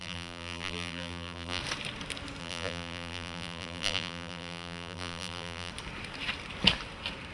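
Open wood fire crackling, with wild boar meat sizzling in the flames: a steady hiss dotted with sharp pops, the loudest about four seconds in and again near seven seconds.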